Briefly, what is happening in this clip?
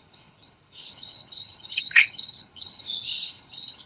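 Yellow-vented bulbul (trucukan) calling.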